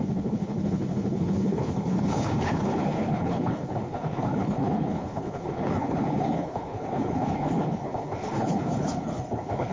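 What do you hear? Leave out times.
A train running on rails: a steady rumble with occasional clicks of the wheels going over rail joints.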